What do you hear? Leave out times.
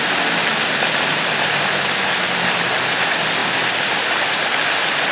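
Ornamental fountain jets splashing back into a pond: a steady, even rush of falling water.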